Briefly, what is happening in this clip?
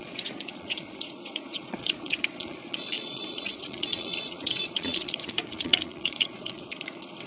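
Mughlai parathas frying in hot oil in a large karai: the oil sizzles with many fine crackles and pops.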